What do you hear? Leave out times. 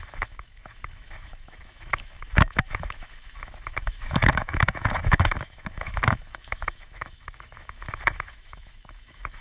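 Mountain bike riding fast down a dry dirt singletrack: a steady rush of tyre and air noise with frequent sharp knocks and rattles from the bike over bumps, heavier clusters of them several times.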